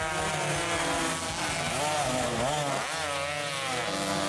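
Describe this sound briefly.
Two-stroke 125cc underbone racing motorcycles passing at speed. Their engines' pitch rises and falls as the riders work the throttle and shift gears, with more than one bike heard at once.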